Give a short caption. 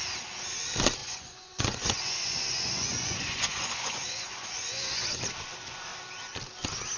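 Onboard sound of an Xray XB2 2WD electric off-road buggy with a 13.5-turn stock brushless motor at speed: the motor and drivetrain whine rises and falls with the throttle, broken by many sharp knocks of the chassis hitting the track.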